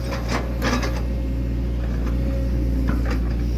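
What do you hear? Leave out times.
Hitachi Zaxis 110 excavator's diesel engine running steadily, heard from the cab. Over it come frequent metallic clanks and knocks as the bucket scrapes and pats down soil.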